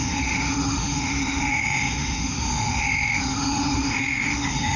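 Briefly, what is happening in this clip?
Chorus of frogs calling after heavy rain, among them banded bullfrogs (Asian painted frogs): a breeding chorus. A steady low chorus runs throughout.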